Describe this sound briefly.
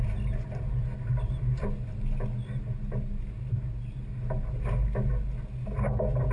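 Boat engine idling at low speed with a steady low hum as the boat comes alongside a dock.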